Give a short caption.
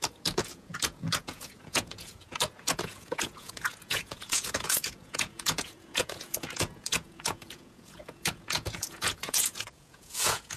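Hands squeezing and pressing jelly slime, making a run of crackling clicks and pops.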